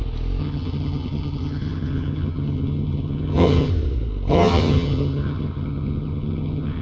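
Motorcycle engine idling steadily, blipped twice about a second apart a little past halfway. Each blip rises quickly in pitch and falls back to idle.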